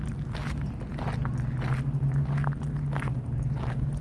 Soundscapes > Nature
walk in park
Walking in a park with a gravel trail near water
field-recording, foot, footstep, footsteps, gravel, nature, park, step, steps, walk, walking, water